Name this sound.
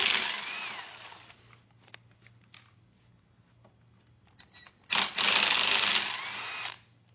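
power drill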